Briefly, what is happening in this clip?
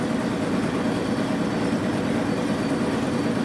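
Roll-forming machine running as flat steel strip is fed through its rollers and shaped into a rim profile: a steady mechanical clatter over a low hum.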